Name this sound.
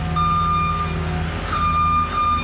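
skid steer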